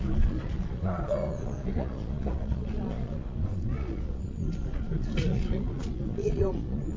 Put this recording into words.
this place near the lake has seen many Sunday tourists and trippers during the last 100 years, now it's almost abandoned, only a small kiosk is left, though many people have a rest here, on this sunny early spring afternoon. (SD702, DPA4060)